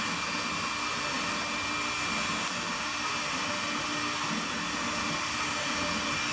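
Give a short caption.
Metallab CNC router spindle whining steadily at high speed while its tapered bit mills a 3D relief into wood, with the hiss of cutting under the whine.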